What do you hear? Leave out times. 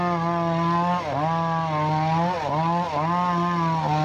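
Engine-driven home-built circular sawmill ripping a log lengthwise into boards.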